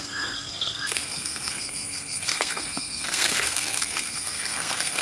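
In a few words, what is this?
dry leaves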